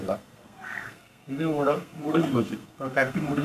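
A man speaking, in short phrases with brief pauses between them.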